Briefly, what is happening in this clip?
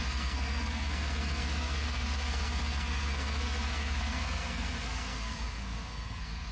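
Shantui crawler bulldozer's diesel engine running while its steel tracks clatter as it pushes soil.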